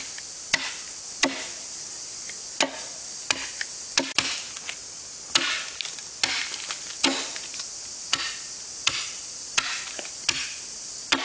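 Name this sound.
wood chopping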